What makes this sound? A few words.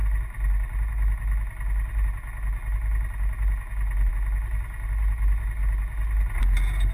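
UTV engine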